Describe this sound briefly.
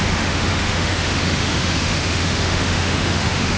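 Robinson R22 helicopter in flight: a steady, loud rush of wind and rotor noise over a constant low drone, with wind hitting an outboard arm-mounted microphone.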